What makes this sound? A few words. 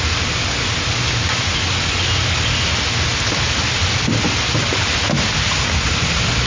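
footsteps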